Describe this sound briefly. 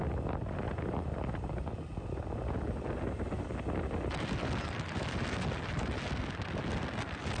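Wind buffeting the microphone on a moving vehicle, a steady rushing noise that rises and falls.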